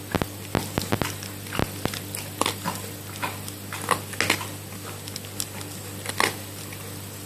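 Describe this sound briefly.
Small dog crunching dry kibble.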